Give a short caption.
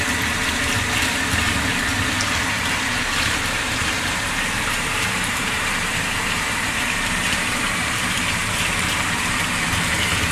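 Kitchen sink tap running steadily, water pouring into the sink and down the freshly cleared drain.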